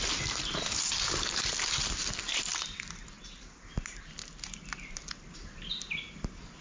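Footsteps crunching through dry grass and leaf litter, a dense crackle for about three seconds and then fainter, scattered steps. A bird gives a few short chirps near the end.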